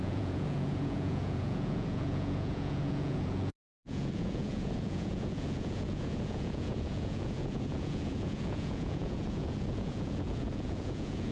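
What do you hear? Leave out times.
The twin engines of a Sea Ray 400 Sundancer cruiser drone steadily at cruising speed over the rush of wake water.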